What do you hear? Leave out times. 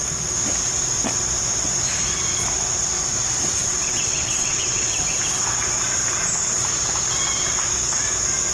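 Steady high-pitched insect chorus, crickets chirring in the surrounding woods. A few short clicks come through, and a brief falling sound.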